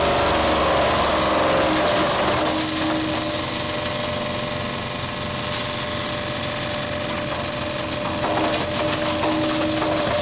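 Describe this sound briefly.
Large industrial wood chipper and its log infeed conveyor running: a steady, loud machine drone with a humming tone.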